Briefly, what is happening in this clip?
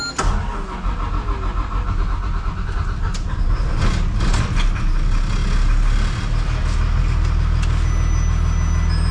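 A converted school bus's rear-mounted engine on a cold start.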